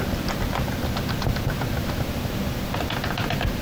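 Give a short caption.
Typing on a laptop keyboard.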